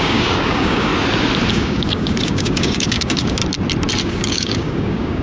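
Perforated metal sand scoop being shaken, giving a quick run of clicks and rattles from about two seconds in until nearly five seconds, over a steady low rumble.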